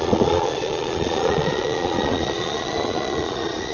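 Whine of the Lego EV3 electric motors driving the toy cart, a thin high tone that climbs slowly in pitch, over a steady rumbling noise from the small wheels rolling on asphalt.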